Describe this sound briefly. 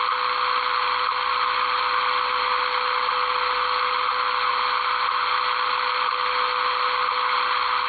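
Shortwave receiver audio from the 15 MHz time-signal broadcast.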